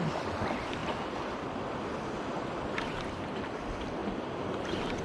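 Sea waves washing against a rocky shore, with steady wind buffeting the microphone and a few faint ticks.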